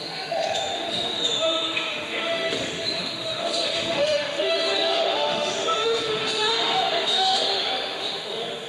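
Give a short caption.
A basketball bouncing on a hardwood gym floor as it is dribbled, under a steady din of crowd and player voices and shouts echoing through a large gym.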